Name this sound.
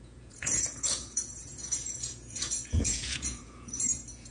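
collar tags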